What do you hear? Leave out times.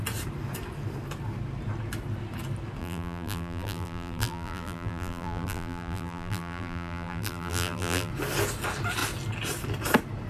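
Close-up eating sounds of braised pork being bitten and chewed off the bone.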